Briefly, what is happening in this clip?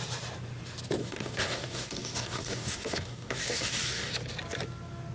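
Paper greeting cards being handled at a store card rack: cards slid against each other, taken out and turned in the hand, in a run of short scrapes, rustles and sharp clicks over a steady low hum.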